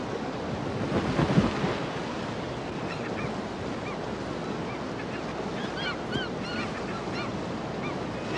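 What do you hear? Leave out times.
Rushing river rapids.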